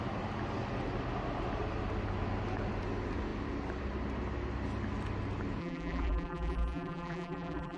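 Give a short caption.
Steady low rumble and hum of a large railway station under its train-shed roof, with diesel railcars idling at the platforms.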